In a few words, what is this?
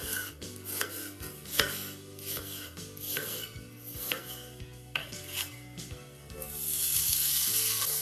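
knife; frying butter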